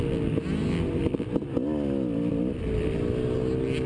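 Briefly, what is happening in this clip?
Motocross bike engine revving hard and dropping off again and again as the rider accelerates, shifts and rolls off for corners and ruts. Heard from a helmet-mounted camera, with wind rushing on the microphone.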